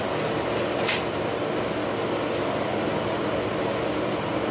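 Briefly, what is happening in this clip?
Steady mechanical hum of a window air conditioner running.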